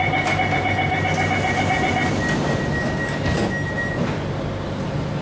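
Singapore MRT train's door-closing warning: a rapid beeping, about eight beeps a second, that stops a little over two seconds in. About three and a half seconds in the sliding doors shut with a knock, over the train's steady hum.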